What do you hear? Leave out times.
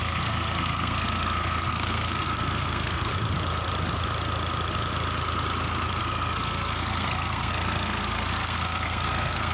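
Fiat diesel tractor engine running steadily at constant speed under load, driving a tube well pump.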